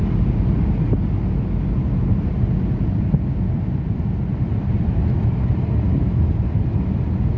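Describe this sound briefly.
Steady low rumble of a road vehicle's engine and tyres, heard from inside the cabin while it drives along.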